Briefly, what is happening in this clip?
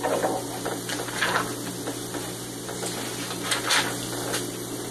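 Hymnal pages being turned in a quiet room.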